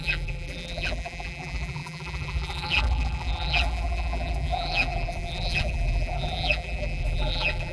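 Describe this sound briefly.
A juvenile animal's chirps.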